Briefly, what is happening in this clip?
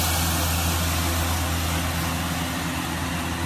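Steady engine drone of a small rice combine harvester working the field, heard from indoors behind glass, easing a little as the machine moves off.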